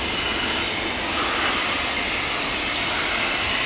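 Embraer Legacy 500 business jet's twin Honeywell HTF7500E turbofans running at low taxi thrust: a steady jet whine with high thin tones over a broad rush of noise, swelling slightly about one and a half seconds in.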